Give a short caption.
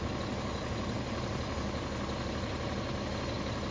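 The Caterpillar C13 diesel engine of a NABI 40-SFW transit bus running steadily, heard from the back of the passenger cabin. Its pitch holds level throughout, with no revving or gear changes.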